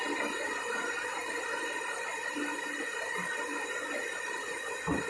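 White pepper making machine running steadily, its nylon-brush drum turning while water streams out of it into a plastic tub. A couple of thumps near the end.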